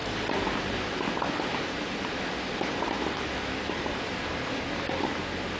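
Tennis balls being struck by rackets and bouncing on clay courts: about a dozen sharp pops at irregular intervals over a steady outdoor background hiss.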